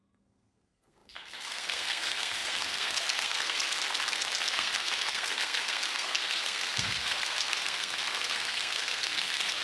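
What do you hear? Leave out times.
Audience applauding.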